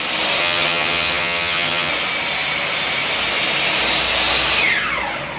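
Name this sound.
electric motor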